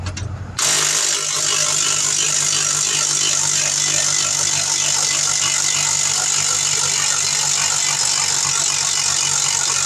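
Pneumatic impact wrench spinning the lug nuts onto a car wheel. It starts suddenly about a second in, runs continuously for about nine seconds at an even level, and stops abruptly.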